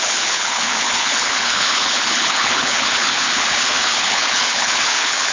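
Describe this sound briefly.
Lionel post-war electric model steam locomotives and tinplate passenger cars running on three-rail tinplate track: a steady mechanical whir of the motors mixed with the clatter of metal wheels on the rails.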